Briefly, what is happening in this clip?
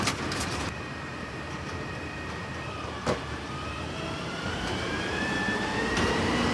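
Burrtec Autocar automated side-loader garbage truck, powered by natural gas, working its arm: hydraulic whine rising and falling as it grabs, lifts and empties a plastic trash cart.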